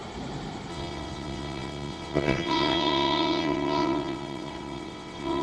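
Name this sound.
train horn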